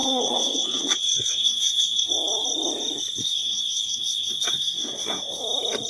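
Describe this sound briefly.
Night insect chorus: a steady, high-pitched trilling.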